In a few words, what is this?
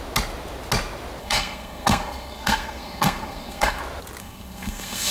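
hatchet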